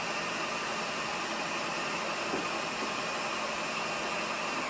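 Ninja food processor motor running steadily on low, mixing a cookie-dough base while melted butter is drizzled in through the lid. It winds down in the last half second.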